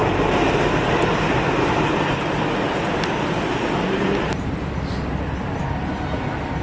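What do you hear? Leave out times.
A train running past on the rails.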